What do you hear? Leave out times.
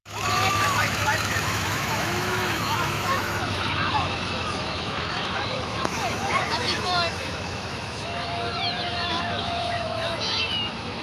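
Parade street sound: a crowd chattering along the roadside while parade vehicles drive slowly past.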